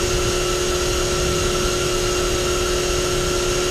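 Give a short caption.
Steady low hum with several fixed tones held throughout, over a faint rumble, as from an electrical device running; nothing else happens.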